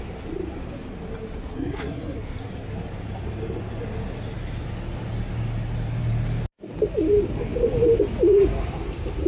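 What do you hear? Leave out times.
Domestic pigeons cooing.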